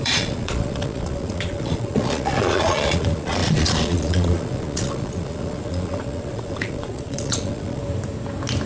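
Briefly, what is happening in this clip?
Close mouth sounds of eating a thick paste of multani mitti (Fuller's earth clay): wet, sticky squishing and chewing.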